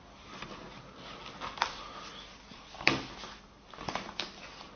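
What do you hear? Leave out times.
Hands handling a book-style CD digipak with a plastic disc tray, closing it and turning it over: soft rustling with a few sharp clicks and taps.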